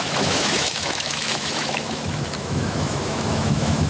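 Sea water splashing and churning as a free diver in a wetsuit plunges head-first under the surface, a continuous rushing splash.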